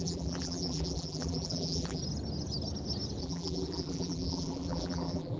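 Birds chattering in a continuous high-pitched wash that stops near the end, over a steady low background rumble.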